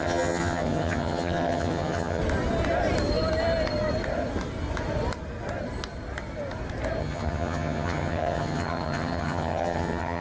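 Voices of a roadside crowd talking and calling out, with footsteps and short sharp clicks close to the microphone.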